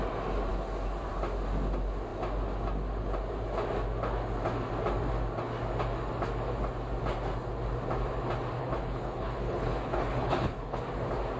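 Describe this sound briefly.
Subway train running through a tunnel, heard from on board: a steady rumble with irregular clicks from the wheels on the rails.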